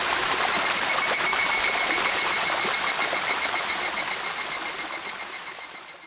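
Mountain stream rushing over rocks, joined about half a second in by a high-pitched pulsing call of about six pulses a second; both fade out near the end.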